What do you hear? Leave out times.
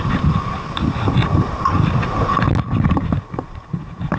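Sea surf surging and splashing against a rock ledge close to the microphone.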